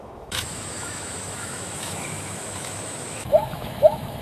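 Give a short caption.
Zebra calling.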